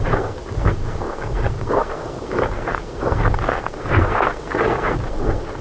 Lithuania, Utena, in the sand of shore
again, Ive placed contact microphones in the sand on the shore to listen what goes on when waves play rhythmically
21 September 2011